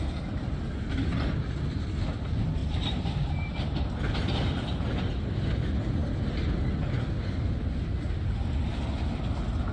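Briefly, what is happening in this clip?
Freight train cars, mostly tank cars, rolling past with a steady low rumble of steel wheels on rail.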